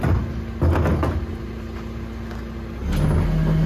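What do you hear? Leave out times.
Rear-loading Garwood compactor garbage truck at work. Its engine drones steadily under hydraulic load.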